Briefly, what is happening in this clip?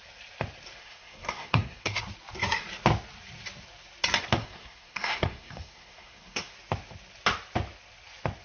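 A metal spoon scrapes and knocks against a frying pan as chicken pieces in a thick masala are stirred over a sizzling hiss, with many sharp clicks.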